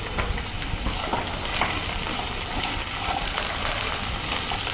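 Chopped onions sizzling in hot oil in a frying pan, a steady high hiss, with light taps and scrapes of a spatula stirring them. The onions have just gone in and are starting to fry.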